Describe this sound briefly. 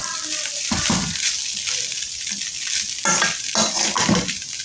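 Noodles and vegetables sizzling in a hot wok while a metal spatula stirs and tosses them, with frequent clacks and scrapes of the spatula on the pan.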